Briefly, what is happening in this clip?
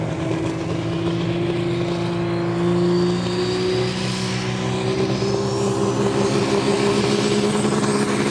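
Pro Stock pulling tractor's turbocharged diesel engine running at full load while pulling the sled. Its pitch climbs slowly through the pull.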